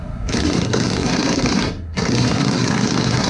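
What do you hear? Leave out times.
Cordless impact wrench hammering on a stuck bolt in a snowmobile's front suspension.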